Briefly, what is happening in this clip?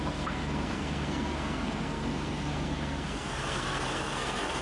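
Boat under way at sea: a steady rush of water along the hull over a low, steady hum from the boat.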